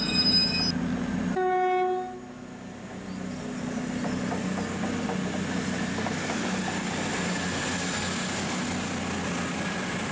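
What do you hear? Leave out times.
Diesel train at a station.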